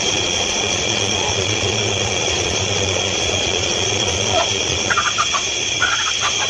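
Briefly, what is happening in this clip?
A hen and her brood calling over a steady hiss and low hum.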